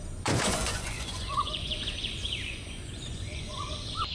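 A few short chirping bird calls, each a quick rise and fall in pitch, over a steady background noise, with a sudden short burst of noise about half a second in.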